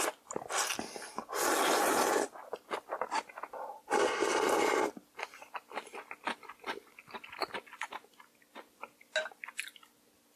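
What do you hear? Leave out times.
Close-miked eating of cold soup with thin somyeon noodles and raw seafood.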